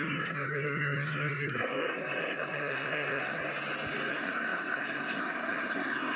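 Small fuse-lit smoke ball firework hissing steadily as it burns and pours out coloured smoke. The hiss brightens about one and a half seconds in, and a low hum runs under it before that.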